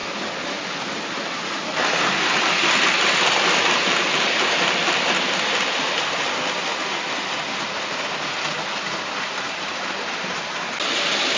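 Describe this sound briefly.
Märklin H0 model trains running on metal M-track, a steady rolling rumble and hiss of wheels and motors.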